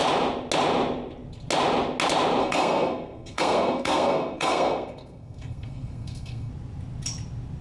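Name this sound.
gunshot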